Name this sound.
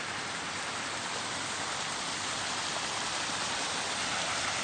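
water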